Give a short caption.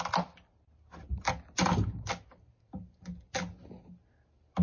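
An edged hand tool chopping into a log as a notch is cut: about seven sharp, irregular strikes into the wood.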